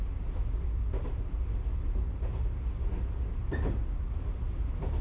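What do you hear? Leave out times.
Shinano Railway local electric train running along the line, heard from inside the rear car.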